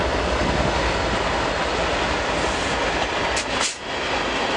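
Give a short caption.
CN grain train of covered hopper cars rolling past, a steady noise of steel wheels on the rails.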